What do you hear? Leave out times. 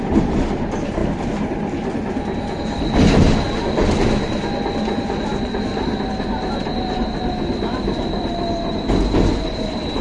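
Belkommunmash BKM 802E tram heard from inside the passenger compartment while running.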